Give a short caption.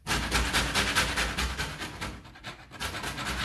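Sour orange peel being scraped over the fine teeth of a stainless steel box grater: quick rasping strokes in runs, broken by brief pauses. It is taking off only the thin outer zest.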